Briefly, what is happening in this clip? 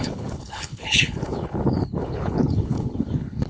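Footsteps rustling through dry grass, an irregular crackle.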